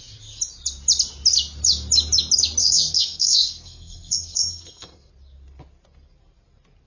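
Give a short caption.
Saffron finches (canário-da-terra) vocalizing.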